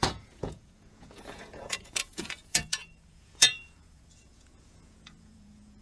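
A string of sharp knocks and clinks as a freshly caught smallmouth bass is handled on a kayak to be measured. The loudest comes about two-thirds of the way in, with a short ring after it, followed by a quieter stretch.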